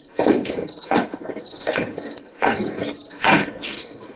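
A chef's knife slicing through a raw sweet potato and striking the cutting board, six cuts at a steady rhythm of roughly one every 0.7 s, the loudest about three and a half seconds in.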